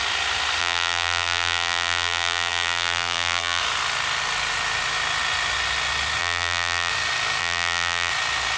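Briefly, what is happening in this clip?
Corded Ryobi electric hedge trimmer (300 W, 350 mm blade) on a test run, motor and blades running at a steady speed.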